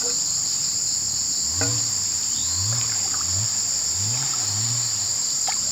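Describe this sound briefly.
Water splashing and sloshing around a person wading and groping with their hands in a shallow stream.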